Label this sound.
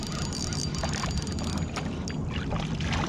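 fish splash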